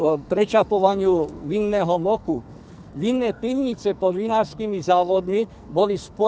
Unedited recording of a talk about local neighbourhood.